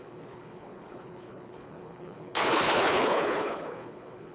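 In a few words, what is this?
pistol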